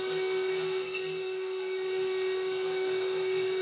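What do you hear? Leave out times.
Spindle of a CNC wood-carving machine running a small carving bit through a wooden chair leg: a steady high-pitched whine over the hiss of the cut.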